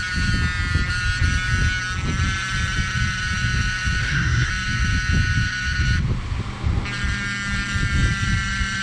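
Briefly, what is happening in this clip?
A Dremel rotary tool on a flexible shaft runs at slow speed with a steady high whine as its small round cutting bit jigs marks into a bone knife handle. The whine breaks off briefly a few times. A shop fan's low hum and rumble run underneath.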